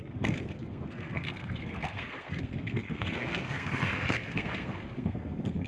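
Wind buffeting the microphone and sea water sloshing against a small wooden outrigger fishing boat, with a few faint knocks.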